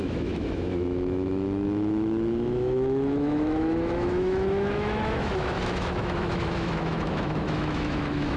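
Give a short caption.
Kawasaki Z900's inline-four engine and exhaust heard from the rider's seat, pulling hard with its pitch climbing through the gears.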